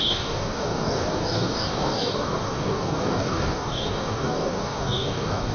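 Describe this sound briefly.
Forest ambience under a steady hiss of wind or noise.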